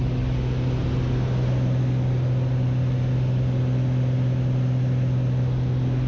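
Propeller engine of a small single-engine high-wing plane droning steadily in flight, heard from inside the cabin with wind rush. The pitch holds level throughout.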